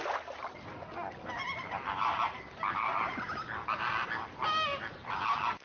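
A flock of flamingos honking, many goose-like calls overlapping, starting about half a second in and running on as a dense chorus.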